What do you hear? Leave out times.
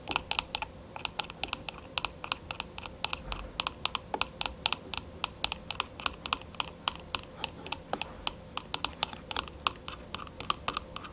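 Tiny wire whisk beating egg, milk and sugar in a small ceramic bowl.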